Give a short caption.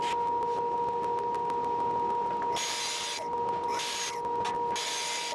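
Festool plunge-cut track saw running along its guide rail and cutting a sheet panel in several stop-start bursts of cutting noise, over a steady hum.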